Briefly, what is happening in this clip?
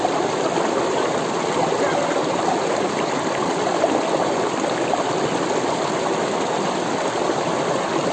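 Steady rush of a shallow hill stream flowing over stones, close to the water.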